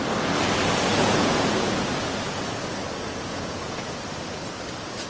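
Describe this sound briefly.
Ocean surf washing onto the beach.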